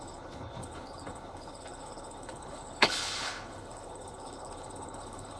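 Heavy truck's air brake system letting out one sudden, sharp burst of air hiss about two and a half seconds in, lasting about half a second: the parking brake being set on the stopped tractor. A faint steady high-pitched whine runs underneath.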